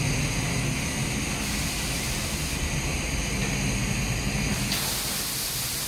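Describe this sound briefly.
Compressed air hissing steadily from a blow-off lance as the powder booth walls are blown clean during a colour change.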